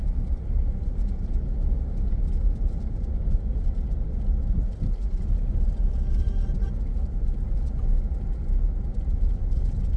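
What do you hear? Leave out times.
2021 Jeep Grand Cherokee Trailhawk driving on a dirt track, heard from inside the cabin: a steady low rumble of the engine and the all-terrain tyres.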